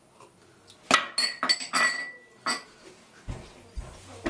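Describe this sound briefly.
Irregular knocks and clinks of small hard objects being handled and set down.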